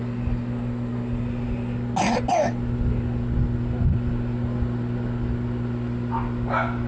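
Two short coughs about half a second apart, over a steady low electrical hum.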